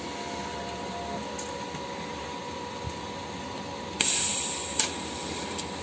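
Steady hiss of TIG welding equipment on a stainless-steel muffler repair. A sudden loud hissing burst comes about four seconds in and fades within half a second, followed by a sharp click and a fainter one.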